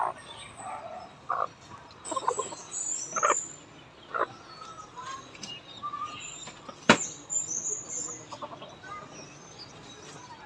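Birds chirping: many brief, high chirps, with scattered short calls lower in pitch. A single sharp click about seven seconds in.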